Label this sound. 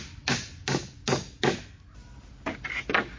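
hatchet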